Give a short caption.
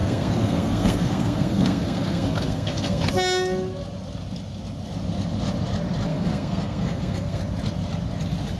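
Diesel locomotive passing close by, its engine rumbling and its wheels clicking over the rail joints.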